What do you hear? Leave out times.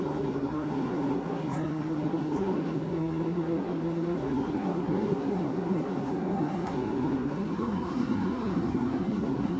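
Boeing 737-900ER's CFM56-7B turbofan engines running at taxi power, heard inside the cabin over the wing: a steady rumble and hum while the jet rolls along the taxiway.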